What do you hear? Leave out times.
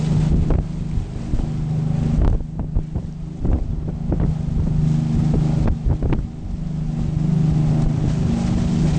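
Grand Banks 49 trawler's diesel engines droning steadily under way, with a slow throb, over the rush of the churning wake and wind on the microphone.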